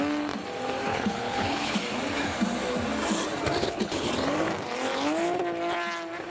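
BMW engine revving hard through a burnout, its rear tyres spinning and squealing. The revs waver, then climb steeply about five seconds in.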